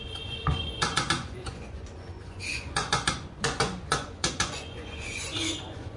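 Kitchen knife cutting through toasted sandwiches and striking the stone counter: sharp knocks in quick clusters.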